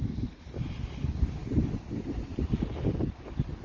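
Wind buffeting the microphone: an irregular, gusty low rumble with no steady tone.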